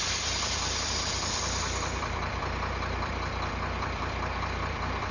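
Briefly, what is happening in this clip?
Truck engine idling steadily.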